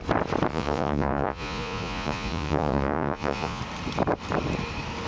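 Wind buffeting the microphone in irregular gusts over the steady running of an amphibious excavator's diesel engine and hydraulics as the boom lowers the bucket into the mud. A faint steady whine joins about a second in.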